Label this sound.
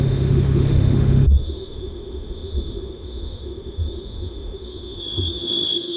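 insects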